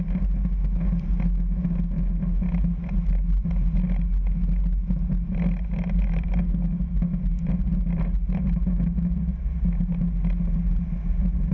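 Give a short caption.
Piper Cherokee's piston engine and propeller running steadily at low power as the plane rolls out and taxis. It is a loud, even drone heard from the tail.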